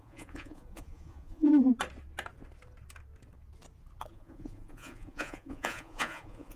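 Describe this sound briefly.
Crisp clicking and crackling of pani puri shells being cracked open by fingers and a spoon scraping through dry, spiced puffed-rice chatpatey on a plate, with crunchy chewing.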